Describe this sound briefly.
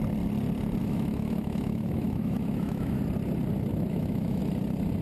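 Racing kart's engine running hard at speed, heard close up from on board the kart. A loud, continuous note whose pitch sags slightly and rises again as the kart goes through the corners.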